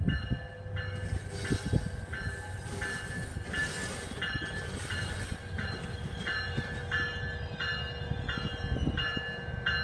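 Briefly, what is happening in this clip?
Passenger train locomotive approaching and passing.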